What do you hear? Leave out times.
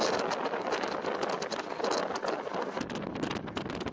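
A vehicle on the move, with wind buffeting the microphone in a steady rush.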